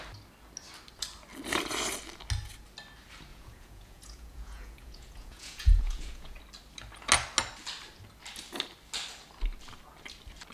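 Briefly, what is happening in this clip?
Mealtime sounds: chewing, with a spoon knocking and clinking against a ceramic soup bowl and dishes being set down in many short, scattered knocks.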